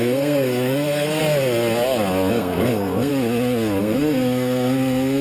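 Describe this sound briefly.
Single-cylinder two-stroke engine of a GasGas EC 300 enduro motorcycle under way off-road, its revs rising and falling over and over with the throttle, with a long slow drop in pitch early on and steadier holds later.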